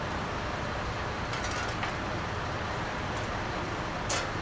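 Steady rumble of vehicle engines, with a few short hisses; the sharpest and loudest comes near the end.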